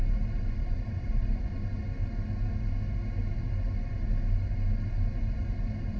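Steady low rumble of the fish tank heard underwater, with a constant mechanical hum running through it.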